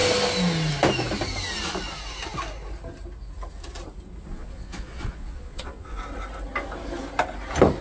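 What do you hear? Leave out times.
Workshop vacuum running with a steady whine as its hose sucks up sawdust.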